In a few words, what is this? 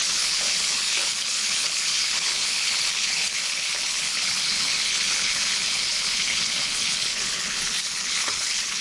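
frying fish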